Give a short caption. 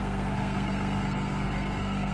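Diesel engine of a 1995 Dodge Ram 3500, a 5.9-litre inline-six turbo diesel, idling steadily.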